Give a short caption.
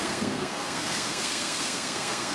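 Steady machinery noise of a saw filing room.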